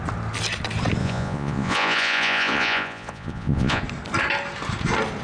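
Footsteps crunching and clicking on gravel, with a sharp crack about one and a half seconds in followed by about a second of gritty crunching, over a faint low steady hum.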